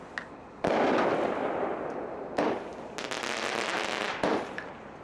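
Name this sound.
firework cake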